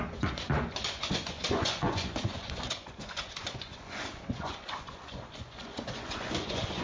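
Dogs' claws clicking and tapping on a wooden floor as several dogs walk about, in an irregular patter of taps.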